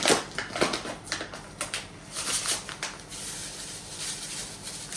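A bag of sugar crinkling and rustling as it is opened and tipped, with a run of crisp crackles in the first two seconds and a brief hiss of rustling a little past halfway.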